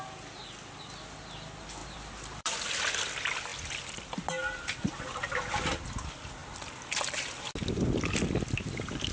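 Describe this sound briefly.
Hands washing leafy greens in a large aluminium basin of water.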